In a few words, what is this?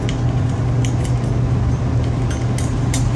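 bolts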